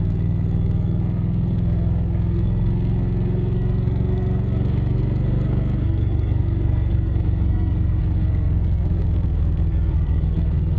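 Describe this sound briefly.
1998 Harley-Davidson Road Glide's Evolution V-twin engine running under way, heard from a bike mount.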